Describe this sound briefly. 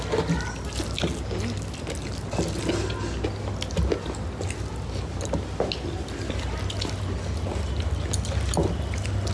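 Moist eating sounds of rice and curry eaten by hand: chewing, lip smacks and fingers squishing rice on metal plates, heard as many scattered short clicks over a faint low hum.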